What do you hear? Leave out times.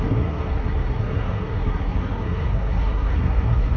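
Cargo straps being thrown and pulled over a flatbed trailer's load: scattered knocks and thumps.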